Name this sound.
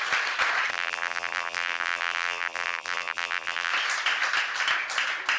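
applause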